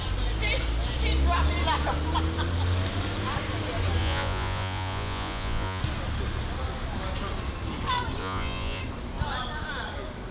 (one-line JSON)
{"title": "3400 Richmond Parkway - Richmond California Crime Scene", "date": "2017-08-02 16:43:00", "description": "There was a high speed chase that ended when the cops pushed the robber's car off the road. The cops had shot and killed the criminal when he came at them with a machete. This was about an hour or two after those events had played out. The crime scene was at the entrance of the apartments, but they had it blocked off all the way up to almost the security booth.", "latitude": "37.99", "longitude": "-122.32", "altitude": "56", "timezone": "America/Los_Angeles"}